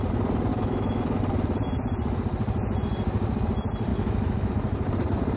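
ATV engine running steadily, a continuous drone of rapid even firing pulses.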